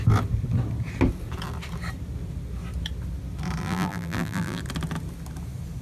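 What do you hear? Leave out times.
Hands handling a Polaroid CB-72 film back and Polaroid 600SE camera: plastic scraping and rubbing.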